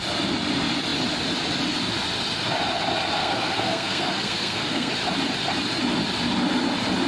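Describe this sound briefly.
A hand scrubs a foamy car wheel and tyre, making faint squeaks.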